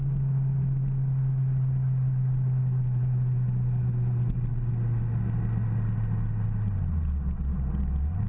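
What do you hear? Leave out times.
Sport motorcycle engine heard from a bike-mounted camera, running steadily at low revs with the rider off the pace.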